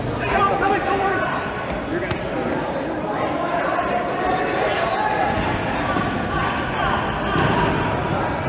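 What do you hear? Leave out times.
Players' voices talking across a large gym hall, with a few rubber dodgeballs bouncing and thudding on the hard sports floor.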